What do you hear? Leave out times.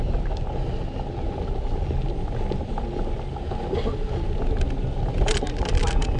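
Wind buffeting the microphone with road rumble from a moving bike.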